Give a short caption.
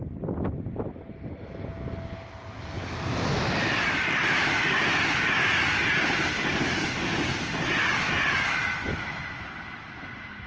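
Intercity train hauled by an FS E.403 electric locomotive passing through at speed.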